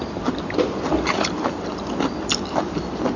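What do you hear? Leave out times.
Close-miked chewing and wet mouth sounds of someone eating, with scattered small clicks and scrapes of a metal spoon and fork stirring rice noodles in a spicy sauce.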